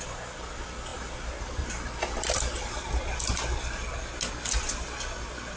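Scattered clicks of a computer keyboard and mouse in use, a few single clicks and short clusters, over a steady low hum.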